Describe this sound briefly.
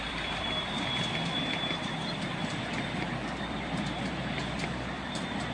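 7¼-inch-gauge miniature train approaching and rolling past close by, its wheels rumbling and clicking over the rails. It grows louder as it nears and passes.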